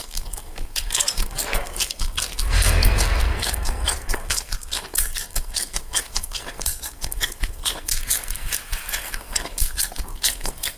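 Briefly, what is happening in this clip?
Biting and chewing of wax bottle candy: the wax shells crack and crunch in many quick, sharp clicks.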